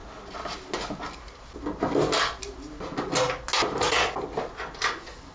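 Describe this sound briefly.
Screwdriver working at the screws of a plasma TV's back cover: a string of irregular sharp clicks and clinks as the tip bites and slips in stripped screw heads.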